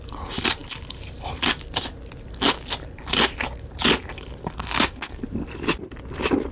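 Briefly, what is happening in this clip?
Close-miked eating sounds.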